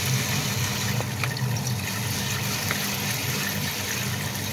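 Split moong dal grains poured from a plastic packet into a pot of water: a steady soft rush of pouring with a few small ticks, over a low steady hum.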